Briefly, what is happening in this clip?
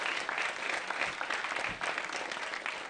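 Small audience applauding.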